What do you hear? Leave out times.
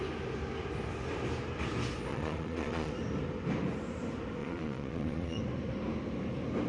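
Saint Petersburg metro train pulling away from a station.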